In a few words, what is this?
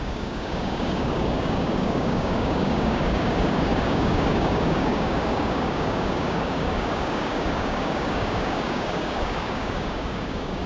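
ocean waves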